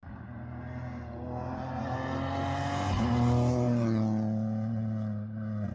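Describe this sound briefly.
Rally car engines at high revs, one car after another.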